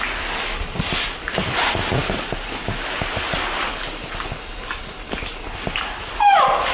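Soft scattered taps and rustles, then near the end one short, loud, high squeal from a young animal, dropping in pitch.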